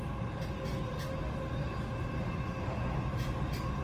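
Dubai Metro train running at speed, heard from inside the carriage: a steady low rumble of wheels on track with a steady hum of tones over it, and a few brief high clicks.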